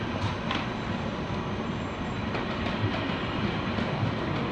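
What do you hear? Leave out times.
KTX high-speed train rolling at low speed along the platform. Its wheels and running gear make a steady low rumble, with a few faint clicks.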